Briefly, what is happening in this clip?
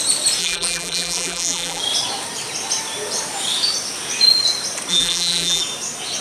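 Many birds chirping and twittering, short high calls in quick succession over a thin steady high tone.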